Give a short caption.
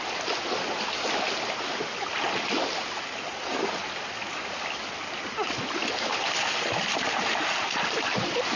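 Loud, continuous splashing as someone thrashes in shallow stream water, grabbing at fish by hand.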